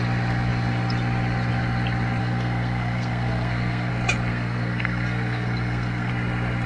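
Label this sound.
aquarium pump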